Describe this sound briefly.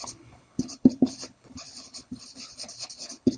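Marker pen writing on a whiteboard: a run of short scratchy strokes with a few sharper taps of the tip.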